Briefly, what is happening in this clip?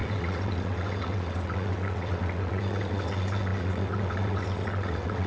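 Thin stream of hot water pouring from a gooseneck kettle onto wet coffee grounds in a V60 paper filter, with a light, irregular patter of splashes: the main pour of a pour-over brew after the bloom. A steady low hum runs underneath.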